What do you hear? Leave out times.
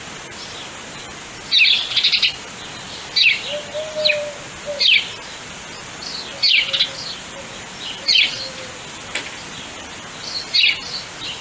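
Birdsong.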